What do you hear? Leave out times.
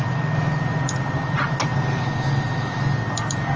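Computer mouse clicking.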